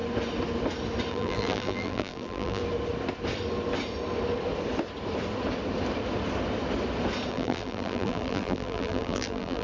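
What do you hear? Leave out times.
LDH diesel-hydraulic shunting locomotive running through a yard, its wheels clicking over rail joints and points. A steady mechanical drone runs under it.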